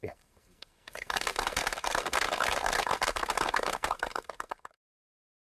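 Audience applauding: a dense patter of many hands clapping that starts about a second in, lasts about four seconds and is cut off abruptly.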